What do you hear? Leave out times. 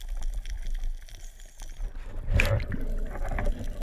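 Underwater ambience picked up through a camera's waterproof housing: a steady wash of water movement with small clicks.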